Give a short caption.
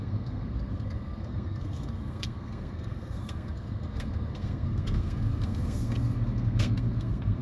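Car engine and road noise heard from inside the cabin while driving.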